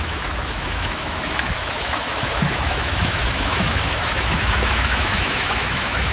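A small stream running, a steady rushing hiss of water that grows a little louder in the middle, with a low rumble underneath.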